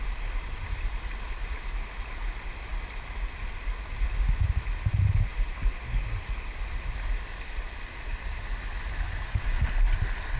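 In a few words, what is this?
weir water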